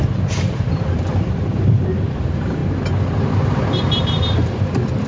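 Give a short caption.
A ten-wheeler truck's diesel engine running, a loud, steady low rumble heard inside the cab.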